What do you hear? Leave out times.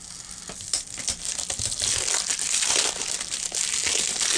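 Plastic wrap on a sealed trading-card box crinkling and tearing as it is handled and pulled open by hand.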